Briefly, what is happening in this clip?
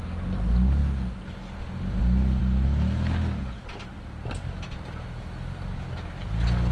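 Jeep Wrangler engine revving in repeated bursts, rising and falling, as the Jeep crawls up over boulders, with a few sharp knocks.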